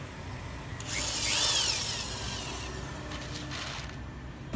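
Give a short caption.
Cordless drill driving screws to fix a banner to its steel frame.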